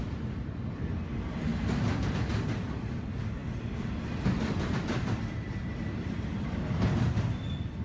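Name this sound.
freight train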